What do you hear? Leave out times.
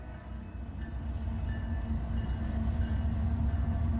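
Approaching freight train led by GE diesel locomotives: a low engine rumble that grows steadily louder.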